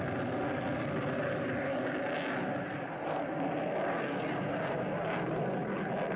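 Jet noise from a McDonnell Douglas EF-18A Hornet's twin General Electric F404 turbofans as the fighter manoeuvres overhead: loud and steady throughout.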